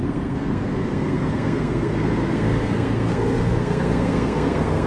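Street traffic going past: a steady din of car engines and tyre noise, with one vehicle's engine coming through a little louder about halfway through.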